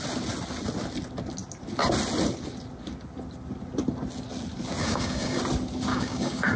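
Soft scuffling and rustling as a pet rat walks on a small fabric-covered barrel that rolls on carpet and a hand moves the barrel. A louder rustle comes about two seconds in, and a couple of light taps near the end.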